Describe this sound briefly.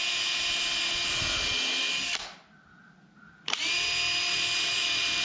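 DeWalt cordless drill boring pilot holes into a pine board.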